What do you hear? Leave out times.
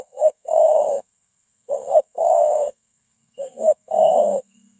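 Spotted dove (terkukur) giving the rapid 'tekanan' coo used in dove trapping.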